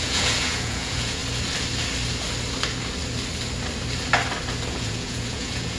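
Fried rice with peas and carrots sizzling in a sauté pan as it is stirred, with two light knocks of the spatula against the pan.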